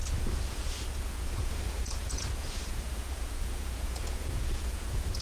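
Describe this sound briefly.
Typing on a computer keyboard.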